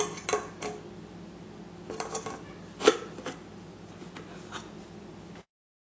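A metal spoon clinking, tapping and prying at the lid of a metal tea tin: a series of light metallic clicks, with a sharp clink about three seconds in being the loudest.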